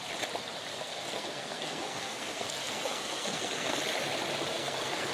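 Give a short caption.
Shallow, fast mountain stream rushing over rocks: a steady, even rush of water that grows gradually louder.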